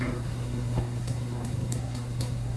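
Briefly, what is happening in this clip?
Scattered light clicks and taps, irregularly spaced, over a steady low electrical hum.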